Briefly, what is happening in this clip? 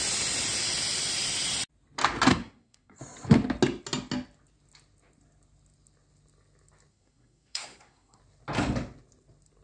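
Instant Pot's steam release valve opened after pressure cooking.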